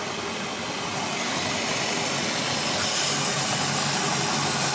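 Volvo Penta 5.7 GI V8 marine engine running steadily, louder from about three seconds in. There is no exhaust-leak noise: the JB Weld patch over the hole in the manifold is holding.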